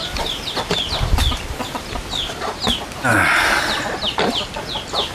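Backyard chickens clucking, with short, high, falling chirps repeating several times a second and one louder call about three seconds in. A few sharp knocks are heard too.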